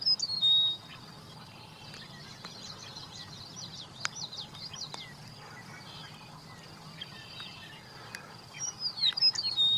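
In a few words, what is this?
meadowlark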